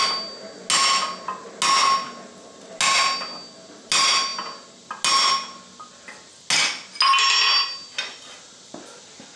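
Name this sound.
hammer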